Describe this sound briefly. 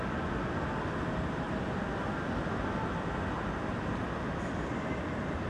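Steady, dense background noise with a low rumble and no distinct events, the kind of rumble traffic or large ventilation gives off.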